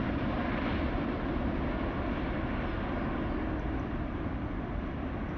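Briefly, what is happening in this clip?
Airbus A380-861 with four Engine Alliance GP7200 turbofans climbing away after take-off.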